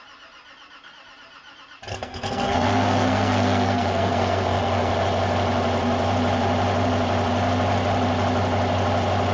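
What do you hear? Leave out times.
Hennessey Venom GT's twin-turbo V8 cold-starting.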